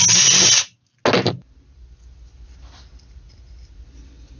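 Power drill with an 11/64 bit boring the rattle chamber into a carved wooden lure body: a steady motor whine that cuts off abruptly under a second in. A short loud burst follows about half a second later, then only a faint low hum.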